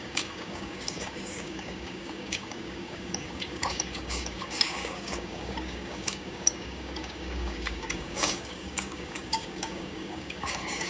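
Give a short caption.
Wooden chopsticks clicking and scraping against a ceramic bowl as food is picked up and the bowl is scraped clean.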